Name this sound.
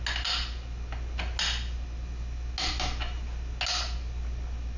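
ratchet wrench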